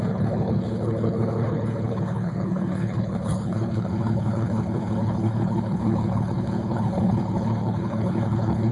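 Jeep Wrangler 4.0-litre straight-six idling steadily through a straight-piped exhaust, its muffler cut off and replaced with 2¼-inch pipe, with the catalytic converter, resonator and stock manifolds kept.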